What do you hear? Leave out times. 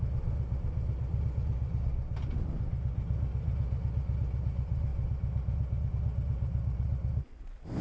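Harley-Davidson Road Glide's V-twin engine running steadily under way with a low rumble.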